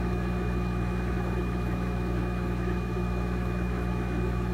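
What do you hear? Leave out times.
Steady low electric hum of aquarium pump equipment, with a soft, even rush of air bubbling up from the air stones.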